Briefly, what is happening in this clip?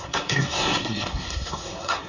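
Metal spoons scraping and clicking against paper plates as dry, crunchy puffed-rice chatpate is scooped up. A few sharp clicks stand out over the crackly rustle.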